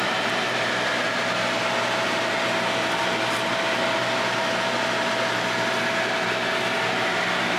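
Steady whir of fans running in a grow tent, a constant air noise with a steady mid-pitched hum in it.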